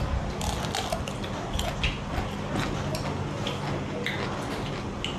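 Eating with chopsticks from a rice bowl: scattered light clicks of chopsticks against the bowl and soft chewing, irregular and a few per second, over a faint steady hum.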